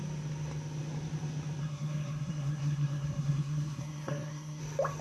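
Steady low hum from the electric cooktop under a clay handi pot, with two sharp clinks about four and four and a half seconds in as a spatula knocks against the pot.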